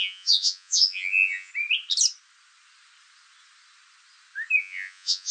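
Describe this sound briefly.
Small birds chirping and trilling in quick, overlapping calls, with a few short pauses. The sound is thin, with no low end at all.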